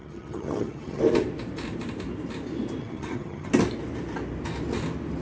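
Fingers working rice on a steel plate, with a few light clicks and knocks of crockery as a small ceramic dish is tipped onto the plate, the sharpest knock a little under four seconds in.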